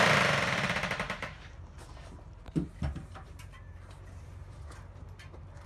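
A corded electric hammer tool rattling through a rapid string of blows, loud at the start and dying away over about a second and a half. Two dull knocks follow about three seconds in.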